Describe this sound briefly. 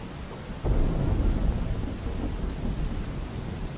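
Steady rain falling, with thunder rumbling several times; the loudest roll comes in late on.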